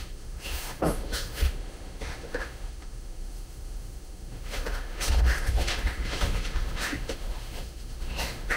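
Abrasive polishing cloth rubbed in small circles on a steel knife blade to scrub off rust spots. It makes faint, uneven scrubbing strokes, a few of them louder than the rest.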